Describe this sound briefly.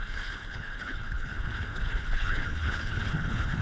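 RS100 sailing dinghy under way: water rushing and splashing past the hull with wind buffeting the camera microphone.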